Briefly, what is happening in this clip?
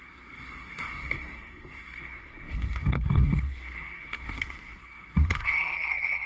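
Ice hockey play heard from a camera fixed to the goal net: skates scraping on the ice and sticks clattering.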